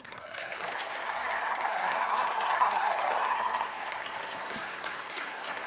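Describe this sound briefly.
Large audience applauding in an arena.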